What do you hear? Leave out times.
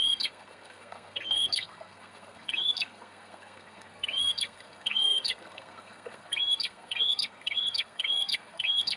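Red-headed prenjak (perenjak kepala merah) calling.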